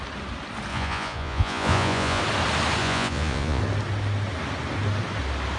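Wind rushing over the microphone outdoors, with low buffeting now and then. A louder gust swells about two seconds in and drops off suddenly about a second and a half later.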